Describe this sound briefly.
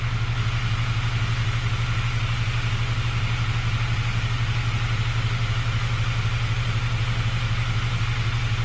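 Diesel engine idling steadily.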